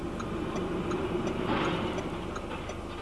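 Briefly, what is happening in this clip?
Steady vehicle and road rumble heard from inside a car.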